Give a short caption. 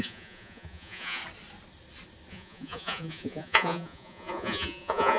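Kitchen work clattering in sharp, irregular knocks: a knife on a wooden chopping board, chopped onion scraped off the board into a stainless steel pot, and metal pots and a utensil knocking on a gas hob.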